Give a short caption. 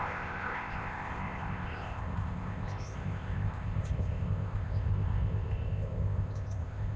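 Outdoor background of a steady low traffic rumble.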